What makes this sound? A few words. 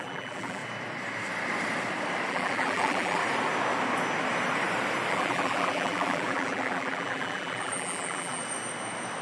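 traffic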